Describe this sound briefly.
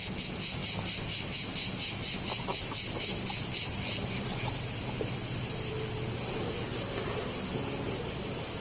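Cicadas buzzing in a loud chorus.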